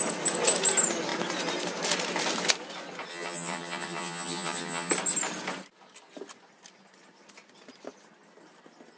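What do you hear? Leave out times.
Light knocks, taps and scrapes of wooden boards being handled and laid on a work table.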